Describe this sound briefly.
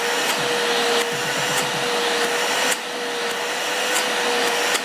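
A Multipro 3-in-1 wet/dry vacuum cleaner's 650-watt motor running in suction mode, a steady whine over the rush of air through the hose.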